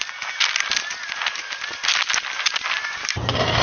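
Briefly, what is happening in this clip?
Hands sprinkling a dry salt, pepper and garlic rub onto raw beef ribs and patting it in.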